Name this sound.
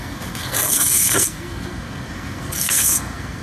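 servo motor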